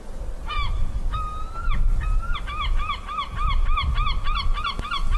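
A bird calling: a few drawn-out calls, then a quick run of short, arched calls about three a second, over a low rumble.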